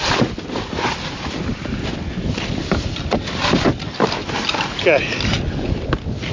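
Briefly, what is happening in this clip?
Shovel digging and scraping through snow and slush in irregular strokes, clearing it from in front of a snowmobile's track that is stuck in slush.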